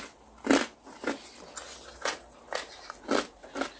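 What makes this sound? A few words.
chewing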